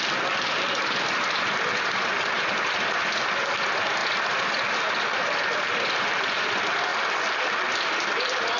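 Many people in a large chamber applauding steadily, a dense sound of clapping hands with voices mixed in.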